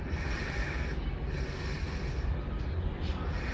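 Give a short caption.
Nasal breathing close to the microphone, a regular run of in-and-out breaths, over a steady low rumble.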